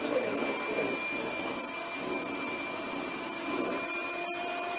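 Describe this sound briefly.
Electric hand mixer beating a runny egg-and-sugar cake batter: a steady motor whine over the churning of the beaters in the liquid.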